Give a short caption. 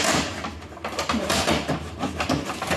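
Hand saw cutting through a metal door sweep strip held in a plastic miter box: irregular rasping back-and-forth strokes.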